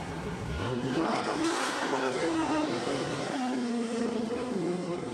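Car engine revving hard, its pitch climbing about a second in and then sliding slowly down over the next few seconds as it eases off.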